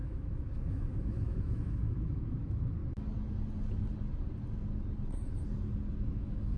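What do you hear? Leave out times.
Steady low road and engine rumble inside the cabin of a moving vehicle.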